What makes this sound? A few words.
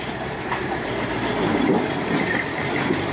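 pickup truck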